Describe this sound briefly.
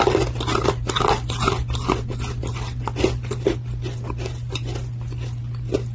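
Biting and chewing KFC masala fried chicken close to the microphone.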